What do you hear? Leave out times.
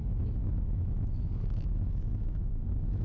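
Loud, steady low rumble of a moving vehicle in travel, with its energy concentrated in the lowest notes and no pauses.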